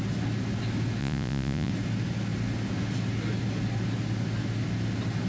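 Steady low drone of aircraft and ground machinery on the apron around a Boeing 777 hitched to a pushback tug, with a strong even low hum throughout and no sudden sounds.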